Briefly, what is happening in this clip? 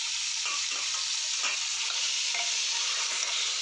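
Raw mutton pieces sizzling steadily in hot oil and browned onion paste in an aluminium pressure cooker.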